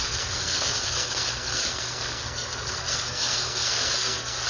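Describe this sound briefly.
Close-up ASMR rustling and crackling of hands and crinkly white material worked right against the microphone, with a steady low rumble from the handling.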